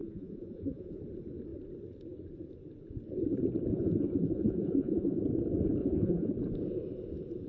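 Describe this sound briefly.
Scuba regulator exhaust bubbles recorded underwater through a camera housing.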